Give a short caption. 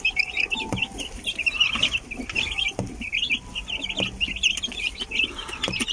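A brood of young chicks peeping continuously in quick short chirps, with their mother hen clucking softly among them and a few light taps.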